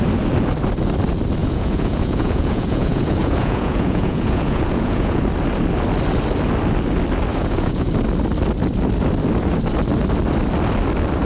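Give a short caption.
Loud, steady wind noise from freefall airflow buffeting a skydiver's body-worn camera microphone, heaviest in the low end.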